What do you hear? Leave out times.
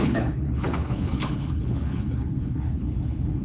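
Room tone.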